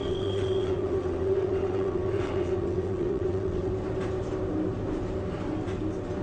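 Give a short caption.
Cab of an EP1 electric locomotive under way: a steady electrical hum and running rumble with faint clicks.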